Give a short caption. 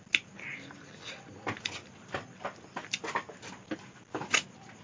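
Close-up chewing and biting of boiled chicken and rice eaten by hand.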